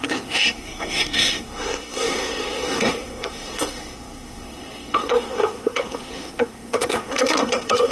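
Utility knife cutting office carpet and a metal panel lift being set against a cubicle leg: scattered scratches and clicks with one sharp knock about three seconds in. Near the end comes a fast run of light ticking clicks.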